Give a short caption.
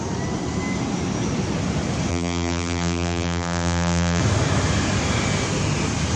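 Steady outdoor background noise, a low rumble like distant road traffic, with a few faint short chirps now and then.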